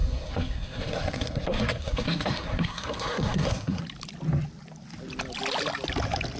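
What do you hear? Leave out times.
Wading through shallow water over rocks while a scoop net works the water: irregular splashing and sloshing, with scattered sharp clicks and knocks.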